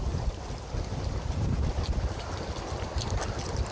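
Wind buffeting the microphone outdoors: an irregular low rumble, with a few faint clicks about three seconds in.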